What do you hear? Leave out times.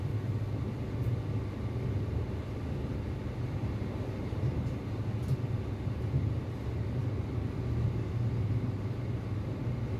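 Cabin sound of a Northern Ireland Railways Class 4000 (C4K) diesel multiple unit under way: a steady low rumble of the underfloor diesel engines and the running gear on the rails. A few light clicks are scattered through it.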